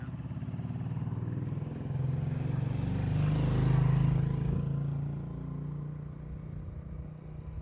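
A motorcycle engine passing by: it grows louder to a peak about four seconds in, then fades away.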